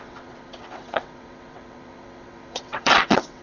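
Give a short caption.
Steady electrical hum throughout.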